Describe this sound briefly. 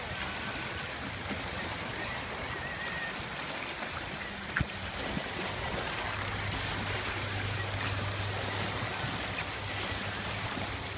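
Small waves lapping and splashing against shoreline rocks, a steady wash of water.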